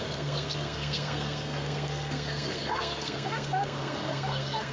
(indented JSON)
{
  "title": "SBG, Vilanova - Mañana",
  "date": "2011-08-01 11:00:00",
  "description": "Lunes por la mañana en el campo de Vilanova. Muchos pájaros, niños jugando, una radio y de fondo, los minúsculos crujidos de la paja secándose bajo un sol de justicia, tras unos días de lluvias y tiempo húmedo.",
  "latitude": "41.98",
  "longitude": "2.17",
  "timezone": "Europe/Madrid"
}